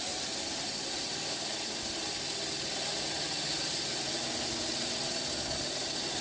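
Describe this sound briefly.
Band sawmill running with its blade cutting through a thick pear log, a steady hissing whine with no break.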